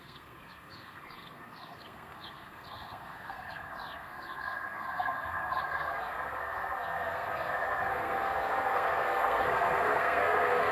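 Southern Class 377 electric multiple unit approaching on curved track, growing steadily louder, with a steady whine rising out of the running noise in the second half.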